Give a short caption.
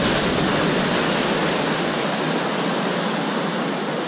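Ocean surf, a steady rush of breaking waves that swells and eases.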